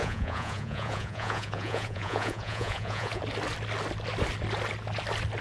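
Shallow seawater splashing and sloshing in a quick, even rhythm, about three strokes a second, as someone wades through it, over a steady low hum.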